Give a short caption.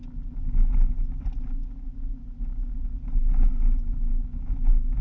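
Car driving on an unsealed gravel road, heard from inside the cabin: a steady low engine and tyre drone with scattered clicks and rattles.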